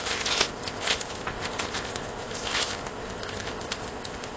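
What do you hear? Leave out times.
Wrapper of a Wyvern trading card booster pack crinkling as it is torn open and handled by hand.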